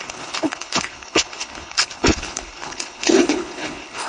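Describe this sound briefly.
A lit kerosene heater carried by its wire handle and set down on stony ground: light scuffs and clicks.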